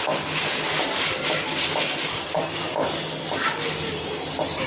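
Paper towel pressed and rubbed over raw beef steaks to blot off surface water, with soft rustling and about seven light pats and taps at irregular moments.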